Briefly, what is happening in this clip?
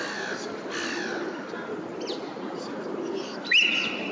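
Birds on the water calling: scattered short calls and chirps over a steady low background noise.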